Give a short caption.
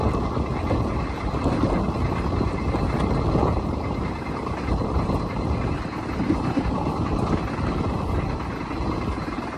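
Moving train: a steady low rumble of wheels on track and rushing air, loud and unbroken throughout.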